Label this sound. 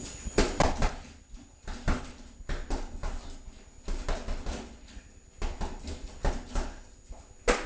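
punching bag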